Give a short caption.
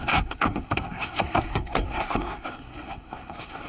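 Plastic dash trim bezel on a 2012 Ford Explorer's centre stack being worked loose with a plastic pry tool: irregular clicks and snaps of the tight retaining clips, with scraping and rubbing of plastic between them.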